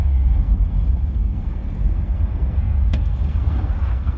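Car engine and tyre noise heard from inside the cabin while driving on a snowy track: a steady low rumble.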